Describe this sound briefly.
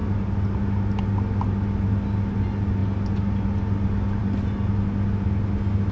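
Steady low hum of a ship's machinery, with a few faint clicks over it.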